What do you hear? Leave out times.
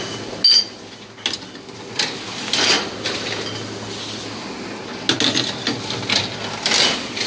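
Reverse vending machine taking in returned glass beer bottles: its motor hums steadily while the bottles knock and clink against the intake and against each other. A few sharper glass clinks ring out.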